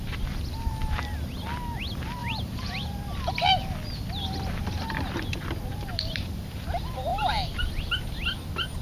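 A dog whining in repeated short, high calls, about two a second, which come quicker near the end. A single sharp click sounds about six seconds in.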